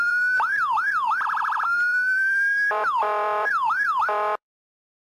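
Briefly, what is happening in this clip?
Police siren cycling through its tones: quick up-and-down yelps, slow rising wails and a very fast warble.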